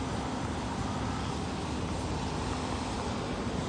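Steady road traffic noise with a low rumble and a faint even hum, with no single vehicle standing out.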